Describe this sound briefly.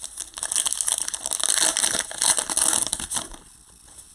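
Foil wrapper of a Panini Prizm basketball retail card pack crinkling and tearing as it is ripped open by hand.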